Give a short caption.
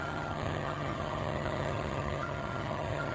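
Heavy diesel equipment engine running steadily.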